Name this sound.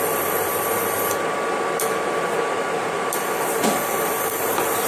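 hum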